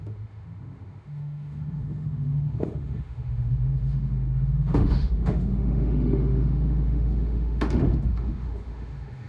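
A Mercedes-Benz Sprinter van's side sliding door is unlatched and rolled open about four and a half seconds in, with sharp clunks and another clunk near the end, over a low steady rumble.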